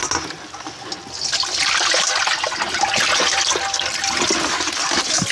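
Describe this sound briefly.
Water splashing and sloshing in a plastic basin as live crabs are rinsed under running water with a steel colander.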